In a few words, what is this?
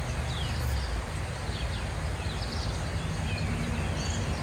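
birds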